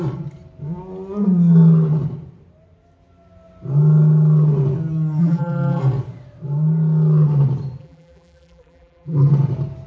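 Male lion roaring in a bout of deep, drawn-out roars, about four in a row, each a second or two long with short pauses between.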